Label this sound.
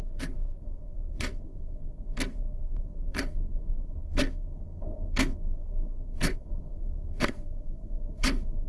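clock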